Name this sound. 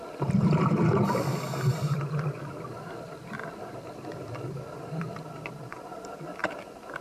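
scuba regulator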